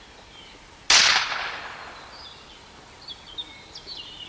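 A single shot from a regulated .22 PCP air pistol built on a Huben K1 bullpup action: one sharp crack about a second in, with a tail that fades over nearly a second. Birds chirp faintly in the background.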